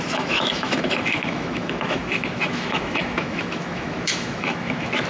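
Scattered light plastic clicks and taps from handling an aftermarket headlight assembly and plugging in its turn-signal wiring connector, with a small cluster of clicks near the end.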